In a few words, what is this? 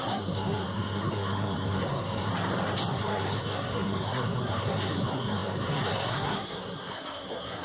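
motor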